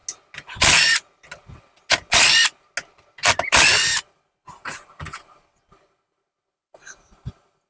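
Cordless power tool run in short bursts, four or five times in the first half, spinning out engine crankcase bolts, followed by a few light clicks of metal parts being handled.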